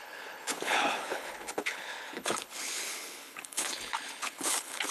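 Footsteps scrambling over loose rock and dry twigs and needles: irregular crunches and sharp snapping cracks, coming thicker in the second half.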